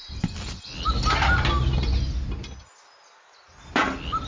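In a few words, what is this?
engine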